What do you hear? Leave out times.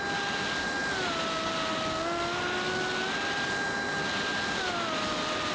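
Hymax 2700kv brushless inrunner motor spinning a 6x4 APC propeller in flight, heard from a camera on the airframe as a steady whine over wind rush.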